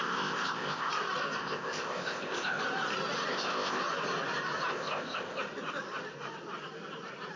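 Stand-up comedy audience laughing together at a punchline, steadily at first and tapering off near the end.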